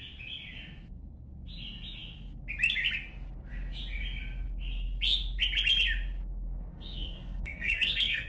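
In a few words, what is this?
bulbul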